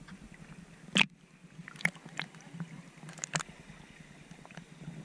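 Water sloshing and gurgling against a waterproof camera housing as it is held at the surface and dipped under. Over a steady low hum there are sharp clicks: the loudest about a second in, and smaller ones at about two and three and a half seconds.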